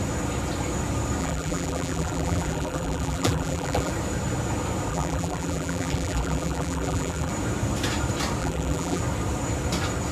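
Steady low rumble of a commercial kitchen's gas wok range and exhaust hood, with a thin high whine over it and a few short clicks about three and a half seconds in and again near the end.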